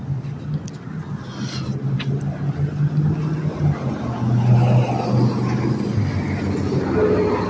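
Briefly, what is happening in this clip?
Car engines in street traffic: a low, steady rumble that swells and fades as vehicles pass.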